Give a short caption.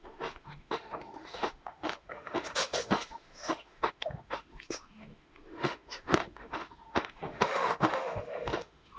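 Close-miked crunching and chewing of crushed, powdery frozen ice coated in matcha powder: a rapid, irregular run of crisp crunches with bursts of denser chewing.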